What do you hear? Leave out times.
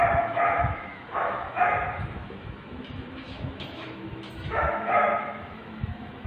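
A dog barking off and on.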